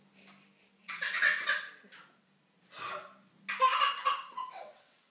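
Toddler laughing out loud in a few bursts, the loudest about half a second in and another near three and a half seconds in.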